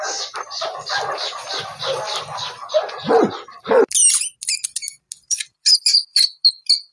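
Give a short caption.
A run of animal calls.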